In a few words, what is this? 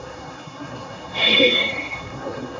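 church bell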